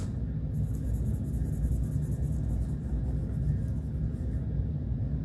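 Marker colouring in on a paper sheet: faint rubbing strokes over a low, steady room hum.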